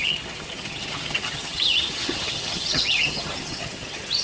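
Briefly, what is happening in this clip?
Songbird singing in woodland.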